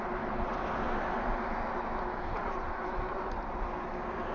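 Steady rush of wind and road noise from an electric bike riding along, with a faint steady hum underneath.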